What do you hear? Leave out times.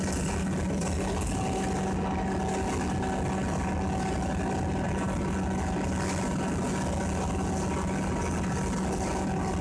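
Raymond roller mill grinding plant running: a loud, steady machine drone with a constant low hum and a fainter higher whine.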